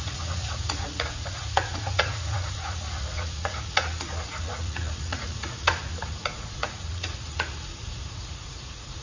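Minced shallot and garlic sizzling in hot oil in a nonstick frying pan, stirred with chopsticks that tap and scrape against the pan at irregular moments; the tapping thins out near the end while the sizzle goes on.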